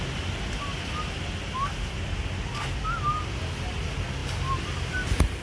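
Wind rumbling on the microphone, with scattered short bird chirps. Two sharp knocks near the end are the loudest sounds.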